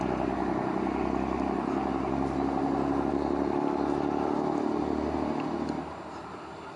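Train engine running hard as the train pulls away from the station, then dropping off sharply about six seconds in.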